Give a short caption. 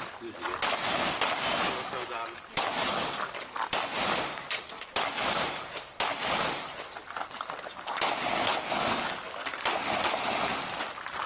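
A series of pistol shots during a practical shooting stage, fired singly and in quick pairs, with short gaps between groups of shots.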